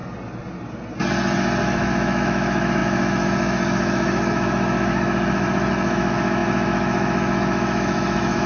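A steady, even-pitched engine-like drone that starts suddenly about a second in and holds unchanged until it cuts off near the end.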